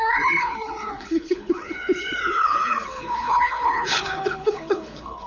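A cat making two long, drawn-out wavering cries: the first rises and falls, and the second slides slowly down in pitch. Shorter cries and a few short knocks follow near the end.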